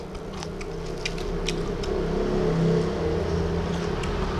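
A steady low hum runs under soft clicks and smacks of chewing and fingers working rice on a plate.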